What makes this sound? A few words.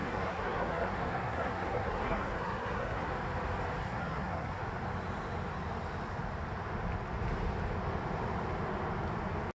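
traffic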